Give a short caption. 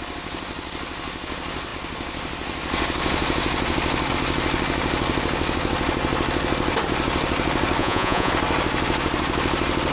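Engine-driven bandsaw mill running steadily with a fast engine chug throughout.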